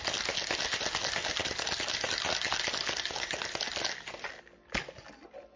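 Ice cubes rattling hard and fast in a cocktail shaker being shaken vigorously. The shaking stops about four seconds in, followed by a single sharp knock.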